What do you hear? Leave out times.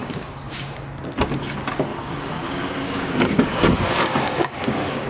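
Land Rover Discovery Sport tailgate being opened.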